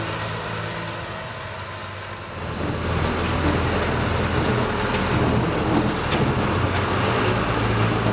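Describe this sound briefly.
Cummins 5.9 diesel engine of a 1992 Blue Bird school bus running as the bus is driven, heard from the cab.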